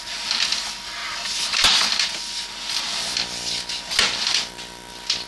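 Sewer inspection camera being pushed down a sewer line: two sharp knocks, about one and a half and three and a half seconds in, and a few lighter clicks as the camera head and push cable move through the pipe, over a steady electrical hum from the camera equipment.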